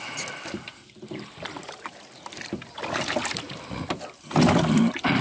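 Small rowboat moving along a reed bed: irregular bursts of splashing and rustling, loudest a little after halfway.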